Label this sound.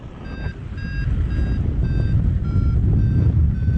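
variometer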